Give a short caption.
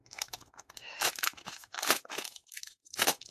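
Foil trading-card booster pack crinkling and being torn open by hand.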